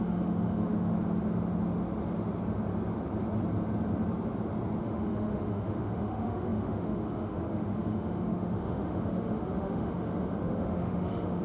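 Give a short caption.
Steady low drone of a car ferry's engines running, with a held low hum.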